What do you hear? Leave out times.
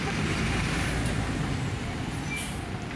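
City bus engine running as the bus pulls slowly past, over a steady haze of street traffic.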